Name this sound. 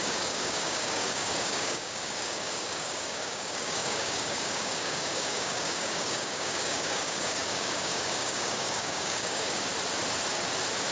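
rain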